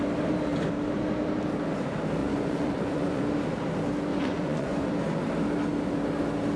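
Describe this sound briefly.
JCB 3DX backhoe loader's diesel engine running steadily under digging load, with a steady tone running through it and a few faint knocks.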